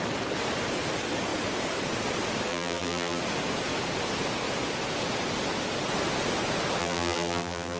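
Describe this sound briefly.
Waterfall's water rushing in a steady, even wash of noise.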